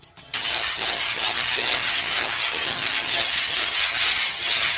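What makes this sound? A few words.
sandpaper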